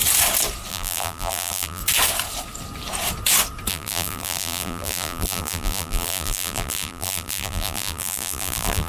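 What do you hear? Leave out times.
Irregular light clicks, taps and rustles of things being handled by hand, with a faint steady high hum underneath.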